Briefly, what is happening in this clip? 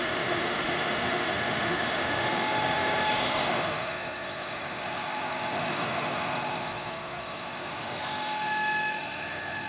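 AVID CNC router spindle driving a Slab Slayer surfacing bit in a facing pass across an aluminum cylinder head, milling the warped gasket face flat. A steady whine with several high tones over a rush of cutting noise.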